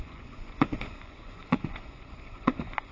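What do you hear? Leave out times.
Alpine-slide sled running down the slide track: a steady rumbling scrape with frequent irregular sharp knocks and rattles as it rides the trough.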